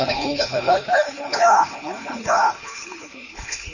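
Several people's voices talking over one another, with no clear words standing out.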